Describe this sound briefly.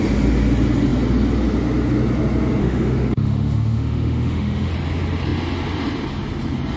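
Heavy diesel trucks running slowly in road traffic.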